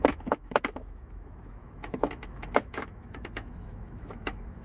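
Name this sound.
hand tool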